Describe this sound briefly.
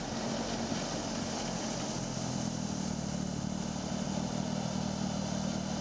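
Vohl VL-350 loader-mounted snow blower and its 350 hp John Deere engine running hard.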